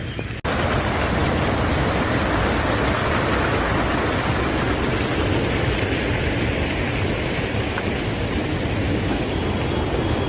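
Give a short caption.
Water from garden fountains splashing into a stone water channel.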